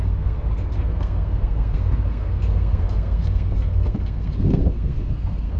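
Road and engine noise heard from inside a moving car: a steady low rumble with a faint rattle on top, starting abruptly right at the beginning.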